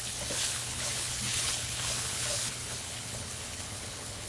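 Diced onion, celery, green pepper and garlic sizzling in olive oil in an enamelled Dutch oven while a silicone spatula stirs them. The stirring stops about two-thirds of the way through, leaving a quieter, steady sizzle.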